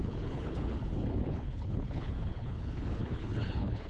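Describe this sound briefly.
Wind buffeting the camera microphone and mountain-bike tyres rumbling over a dirt trail on a fast descent, with knocks and rattles from the bike over rough ground.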